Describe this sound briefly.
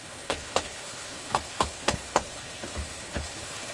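A steady rushing hiss.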